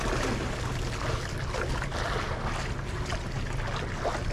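Fishing boat's engine running with a steady low hum, under wind rushing over the microphone.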